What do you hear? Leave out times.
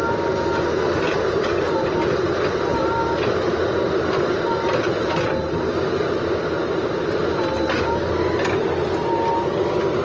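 JCB 3DX Super backhoe loader's diesel engine running steadily under load while the backhoe arm works.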